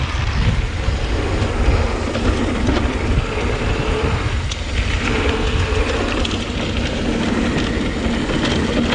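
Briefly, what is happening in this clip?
Wind rushing over the microphone, with tyre noise and rattle from a Trek Rail 7 electric mountain bike riding fast down a downhill trail. The sound is a steady, loud rush with a deep rumble.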